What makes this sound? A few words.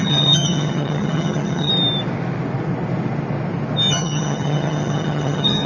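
gull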